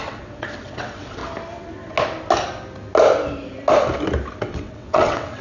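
A series of irregular sharp knocks and clinks, about eight in all, some with a short ring, the loudest a little past two and a half seconds in.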